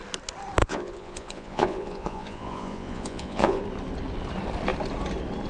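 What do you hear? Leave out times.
Luna X2 electric mountain bike riding a dirt trail: tyres rolling over rough ground with wind buffeting the microphone, broken by frequent sharp clicks and knocks from the bike and the stones it hits.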